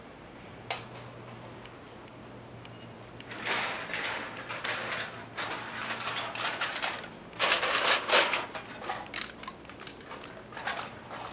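City street ambience with a steady low hum, a swell of noise about three and a half seconds in and a louder one about seven and a half seconds in, and scattered short clicks.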